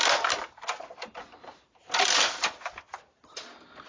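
Toy foam blaster play: two short rushing bursts with a scatter of sharp clicks and knocks between them.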